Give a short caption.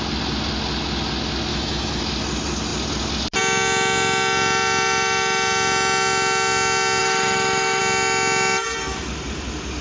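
Diesel-electric locomotive, a ZCU-30, running at idle, with two long blasts of its air horn in a chord of several tones.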